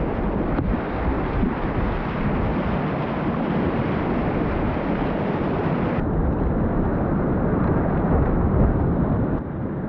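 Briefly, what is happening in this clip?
Rushing whitewater of river rapids, heard loud and close, with wind buffeting the microphone. The roar changes character abruptly several times.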